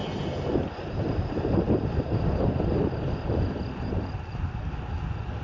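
Wind buffeting the microphone during a road-bike ride, a gusty rush of noise that swells and dips.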